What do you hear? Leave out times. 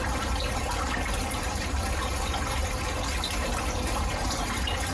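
Rain falling and dripping: a steady even hiss with a few louder single drops.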